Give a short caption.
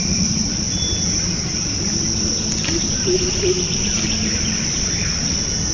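Forest ambience: a steady high-pitched insect drone throughout.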